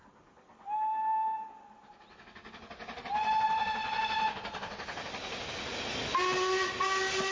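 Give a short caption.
A run of British diesel train horns.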